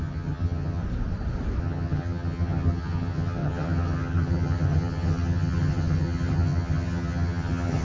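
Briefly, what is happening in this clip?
City street traffic.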